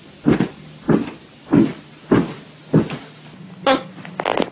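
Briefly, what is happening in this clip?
Hands thumping step by step down a staircase as a man crawls head-first down it.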